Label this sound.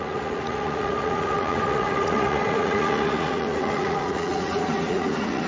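freight train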